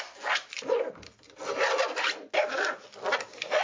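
Clear plastic drawer organiser trays scraping and rubbing against each other and the drawer bottom as they are shifted into place, in a series of short scrapes.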